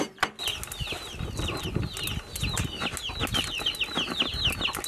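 Chicks peeping busily: a quick, overlapping string of short, high, falling chirps over a low noise. A couple of sharp clicks come right at the start.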